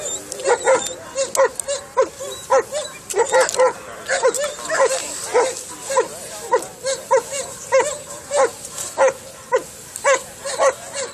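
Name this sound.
dog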